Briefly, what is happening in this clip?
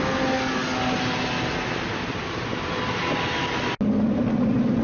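Traffic and wind noise around a camera on a moving bicycle.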